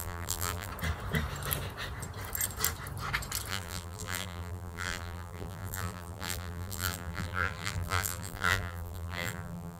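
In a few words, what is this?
dog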